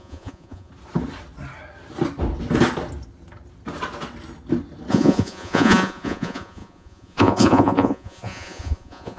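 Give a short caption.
Handling noise inside a sink cabinet: scattered knocks and clatters of metal parts and tools being moved, loudest in a few separate bursts after a quiet start.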